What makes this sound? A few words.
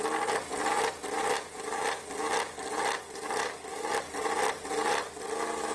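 motorcycle engine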